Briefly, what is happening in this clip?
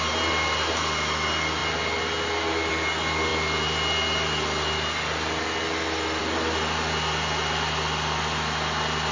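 Vintage vacuum cleaner motor running steadily with a whine.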